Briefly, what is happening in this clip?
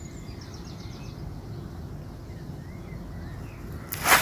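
Birds singing with scattered chirps and trills over a low steady rumble.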